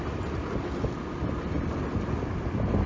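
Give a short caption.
Wind buffeting the microphone.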